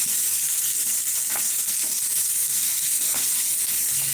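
Cauliflower florets frying in hot oil in a nonstick pan, a steady sizzle, with a few scrapes of a wooden spatula stirring them.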